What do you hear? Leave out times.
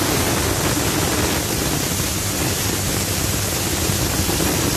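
Maize crushing machine running and grinding maize into meal: a loud, steady rushing noise.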